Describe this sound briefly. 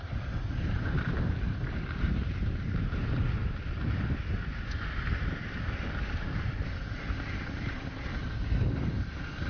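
Mountain bike riding a dirt trail, heard from a GoPro action camera: tyres rolling and the bike rattling under a steady wavering hum.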